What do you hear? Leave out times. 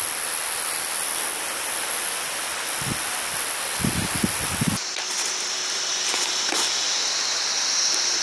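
Insects calling in a steady high-pitched drone.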